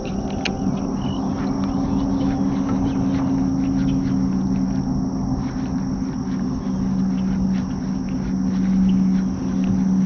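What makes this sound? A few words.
trolling motor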